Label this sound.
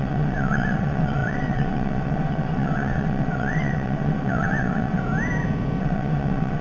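bird calls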